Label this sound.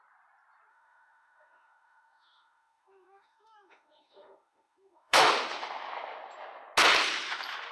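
gunshot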